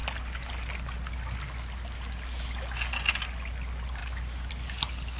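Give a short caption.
Sea waves at a cape.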